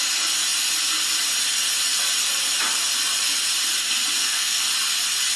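A steady, even hiss that never changes in level.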